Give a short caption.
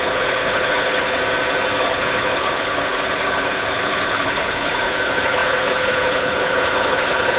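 Bridgeport vertical milling machine running, its spindle turning a center-cutting end mill as it is plunged into an aluminum mold block: a steady machine hum with a held whine, shifting slightly in pitch now and then.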